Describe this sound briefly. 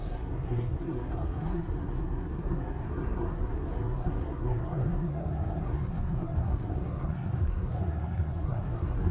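Bus interior noise while driving.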